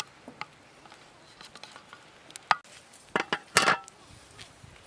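Metal cookware clanking: a few light clicks, then a sharp knock about two and a half seconds in and a quick cluster of clanks with a brief metallic ring, as an aluminium lid goes onto a large cooking pot.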